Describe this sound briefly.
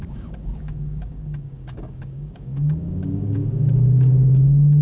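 Dodge Charger R/T's 5.7-litre Hemi V8 through a JBA cat-back exhaust, idling steadily behind the parked car.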